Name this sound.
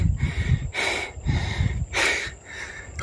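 breathing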